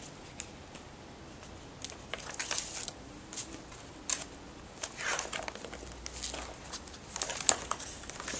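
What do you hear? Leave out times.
Stiff collaged sketchbook pages being turned by hand: paper rustling and crinkling in irregular bursts, with sharp flicks as each page falls, separated by quiet pauses.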